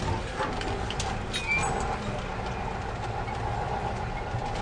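Heavy truck's engine running steadily as the truck drives slowly, heard from inside the cab, with scattered rattles and knocks from the cab.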